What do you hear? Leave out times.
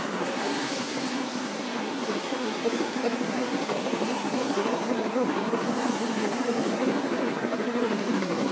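GWR Castle class four-cylinder steam locomotive 5043 Earl of Mount Edgcumbe working hard at speed, its exhaust growing louder as it approaches.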